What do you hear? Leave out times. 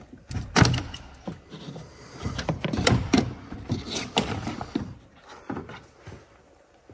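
Plastic scuttle panel at the base of a Mini's windscreen being worked loose and slid out by hand.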